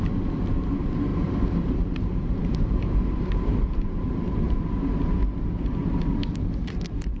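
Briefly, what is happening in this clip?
Steady low rumble of engine and road noise from a vehicle driving along a highway.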